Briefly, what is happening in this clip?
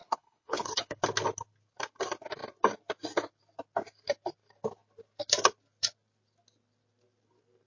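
Hands working wiring behind a car dashboard: plastic radio wiring connectors and harnesses being pushed and seated, with irregular clicks and rustling of wires and dash plastic.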